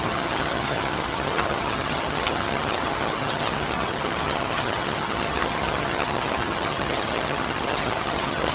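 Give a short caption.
Steady rain: an unbroken hiss of falling rain with many small droplet ticks scattered through it.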